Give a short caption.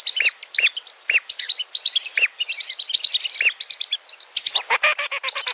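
Lesser and wandering whistling ducks calling, played as a lure call.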